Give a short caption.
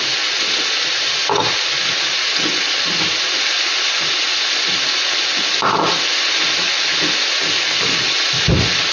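Pork and garlic sizzling steadily in hot oil in a large nonstick frying pan, with a few light knocks.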